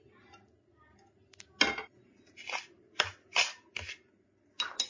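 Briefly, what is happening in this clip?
Metal spoon clinking and knocking against a stainless-steel plate in a string of sharp, separate clinks as rice flour is stirred and worked into dough.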